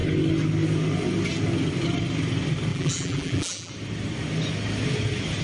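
Bristol Venturi 500 motorcycle engine idling steadily through an aftermarket Akrapovic slip-on muffler. It dips briefly in level a little past halfway.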